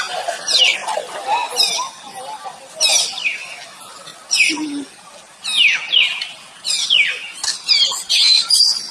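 High-pitched animal calls: short squeaks that sweep downward in pitch, about one a second, coming faster and louder near the end.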